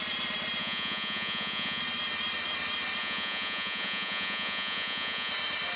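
Ridgid cordless drill driving a hole saw through a plastic junction box. A steady motor whine runs over a fast chatter of the saw teeth cutting the plastic, with the pitch drifting slightly lower as it cuts.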